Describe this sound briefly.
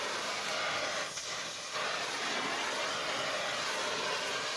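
A gas torch flame hissing steadily as it heats a wrapped steel collar.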